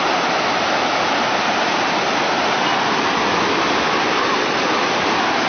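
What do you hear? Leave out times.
Ocean surf breaking on a beach, a steady rushing wash of waves.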